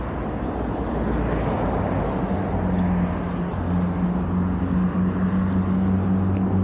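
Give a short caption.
Road traffic: a steady wash of tyre and engine noise from passing cars that swells and fades.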